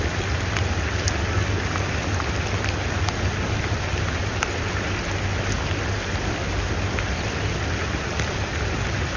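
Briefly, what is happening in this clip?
Rain falling steadily: a faint, even hiss with scattered sharper drop ticks.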